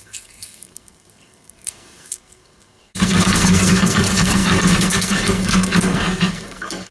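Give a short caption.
Crusted limescale being scraped and broken off a water heater's heating element by hand, brittle flakes crunching and clattering down in irregular bursts.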